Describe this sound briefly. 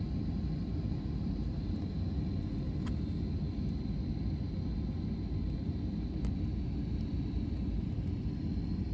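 Passenger airliner cabin noise in flight: a steady, loud rumble of the engines and rushing air, with a faint high whine held on top.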